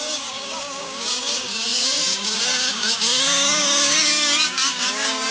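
Several 1/5-scale petrol RC cars' small two-stroke engines racing together, their pitches rising and falling and overlapping as the throttles open and close. It gets louder about one and a half seconds in as the cars come closer.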